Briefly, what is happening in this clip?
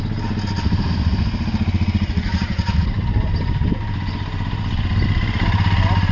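Motorcycle engines running at low speed as the bikes pull away, with an even pulsing beat.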